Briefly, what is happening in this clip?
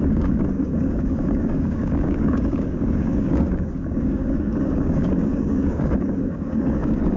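Wind rushing over the microphone of a camera on a mountain bike racing downhill, with the bike's tyres and frame rattling over rough trail. The rush is loud and steady, with scattered knocks from bumps.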